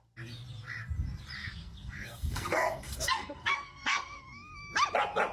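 A small dog barking in a string of short, high-pitched yips, mostly in the second half.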